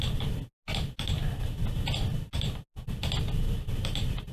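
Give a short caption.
Irregular clicking of a computer mouse, about a dozen clicks, over a low microphone hum that drops out for moments several times.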